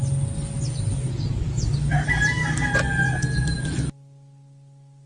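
A rooster crows once about two seconds in, a held call of about a second, over a low background rumble with a few faint clicks. The sound cuts off abruptly near the end, leaving only faint steady tones.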